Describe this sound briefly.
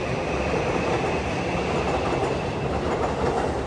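Yamanote Line E235-series electric train pulling out of the station. The traction motor whine rises in pitch as it accelerates, over wheel rumble and clickety-clack as the cars roll past close by.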